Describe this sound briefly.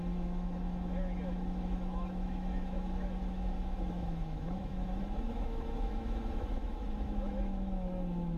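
Acura RSX Type-S's K20 four-cylinder heard from inside the cabin at speed on track.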